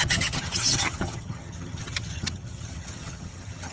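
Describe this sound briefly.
Plastic-wrapped golf trolley frame pulled out of its foam packing insert.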